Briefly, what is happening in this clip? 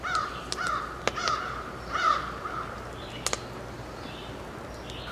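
A crow cawing.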